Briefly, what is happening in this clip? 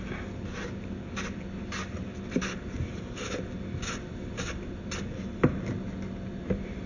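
Steel 3/8-inch NPT pipe fitting being turned by hand into a hole in a plastic air-intake duct.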